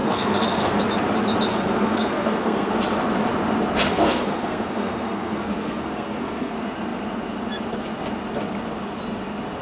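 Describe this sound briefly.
Steady road and engine noise heard inside a car's cabin while driving on a freeway.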